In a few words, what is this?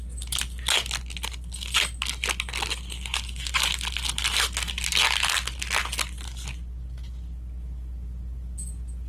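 card pack wrapper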